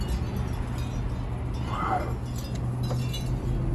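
Metal tube wind chime tinkling faintly, with a few light, high rings about three seconds in, over a steady low rumble.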